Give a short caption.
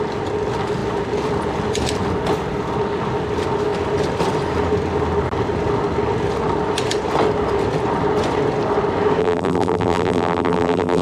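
Riding noise from a bicycle on the road: a steady hum over a rumble.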